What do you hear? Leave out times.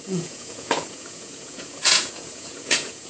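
A spoon clinking against a metal cooking pot in five short, sharp strikes.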